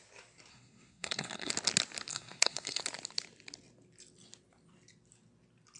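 Potato chips crunching and crackling, loud and dense for about two and a half seconds starting about a second in, then scattered softer crunches.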